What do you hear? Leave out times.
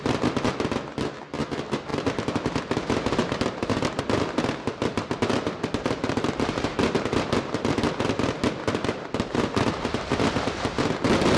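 Aerial fireworks barrage: a dense, continuous run of rapid bangs and crackle from bursting shells.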